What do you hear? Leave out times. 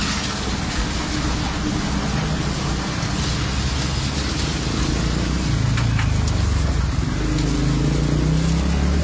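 Road traffic passing on a wet street.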